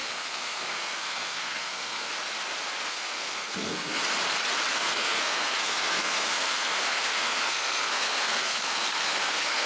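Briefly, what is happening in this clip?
Steady rain of a thunderstorm with faint low rumbles of thunder.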